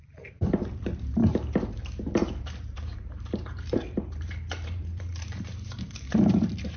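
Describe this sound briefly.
A Bengal cat chewing raw meat, faint wet clicks.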